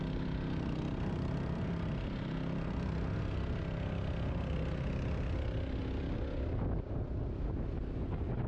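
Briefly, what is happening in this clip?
Small petrol engines running steadily, a portable gas dewatering pump and a boat outboard, over water rushing past the hull and wind buffeting the microphone.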